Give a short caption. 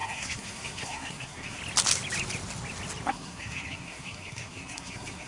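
Ducklings peeping faintly in quick, high-pitched runs, with a few lower duck calls among them.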